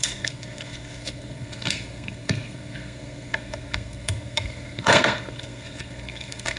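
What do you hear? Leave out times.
Scattered small clicks and taps of a screwdriver, screws and fingers working on the opened laptop's parts during reassembly.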